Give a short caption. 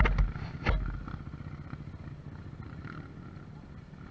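Trail motorcycle engine idling with an even chug.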